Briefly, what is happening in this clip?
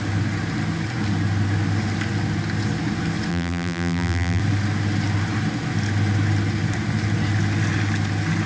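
Canal tour boat's engine running with a steady low hum, heard from the bow.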